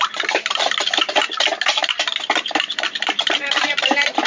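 Metal spoon stirring a liquid in a glass measuring jug, clinking rapidly and repeatedly against the glass.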